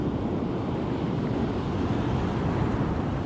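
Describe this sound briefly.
Ocean surf breaking and washing up the beach, swelling and easing as each wave comes in, with wind rumbling on the microphone.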